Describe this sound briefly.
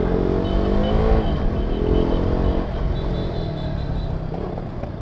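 KTM RC 200's single-cylinder engine revving under hard acceleration.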